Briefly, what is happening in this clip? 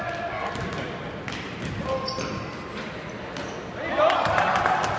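Indoor youth basketball game: a basketball bouncing on the gym floor amid spectators' shouting voices echoing in the hall.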